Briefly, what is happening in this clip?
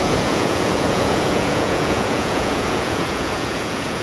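Sea surf washing on the shore.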